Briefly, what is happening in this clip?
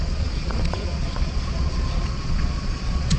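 Outdoor ambience heard from a moving bicycle: a steady low rumble of wind and riding, with scattered small clicks and ticks and a faint steady high hiss.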